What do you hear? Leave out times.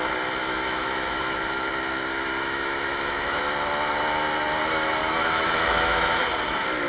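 A Jawa 20 Pionýr moped's 50 cc two-stroke single-cylinder engine running under way.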